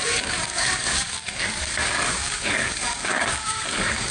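Minced garlic and shallots sizzling in hot oil in a metal wok, stirred with a spatula that gives a few short scrapes against the pan.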